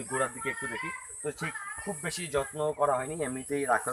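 A man talking steadily, with a chicken calling in the background.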